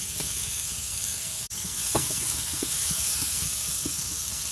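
Chicken thighs sizzling on the hot grate of an Akorn kamado charcoal grill: a steady hiss with a few small pops of fat.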